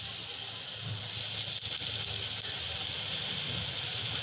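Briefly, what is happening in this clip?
Besan-battered potato slices frying in hot oil.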